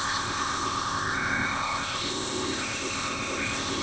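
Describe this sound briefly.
Table saw running and its circular blade ripping a sapele mahogany board, a steady motor hum under the noise of the cut. The sound of the cut changes abruptly several times.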